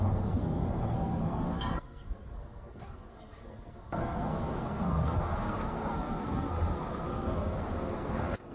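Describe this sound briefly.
Steady road and engine rumble inside a moving vehicle's cab.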